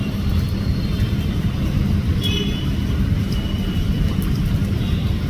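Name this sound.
rumble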